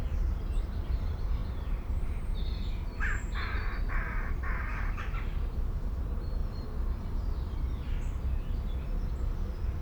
Malvern Wells, Worcestershire, UK - 5am
An experiment with longer recordings allowing the listener to engage more completely with the location.
MixPre 6 II with 2 x Sennheiser MKH 8020s.